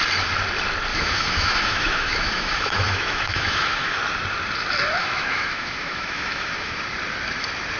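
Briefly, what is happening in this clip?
River water rushing over rapids, a steady hiss.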